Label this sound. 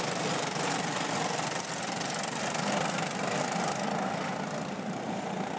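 go-kart engines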